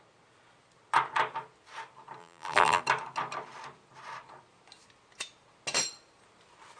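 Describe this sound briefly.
Metal clinks, clatter and scraping as an electric water heater's screw-in heating element is turned out with a breaker bar and socket and swapped by hand.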